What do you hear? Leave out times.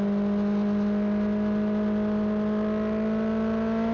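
Honda CBR600RR's inline-four engine, fitted with a Toce aftermarket exhaust, running under throttle while riding. Its pitch climbs and eases slowly.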